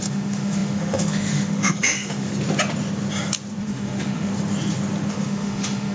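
Steady low hum over room noise, with a few brief clicks and knocks scattered through.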